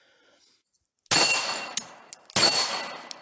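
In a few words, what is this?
pistol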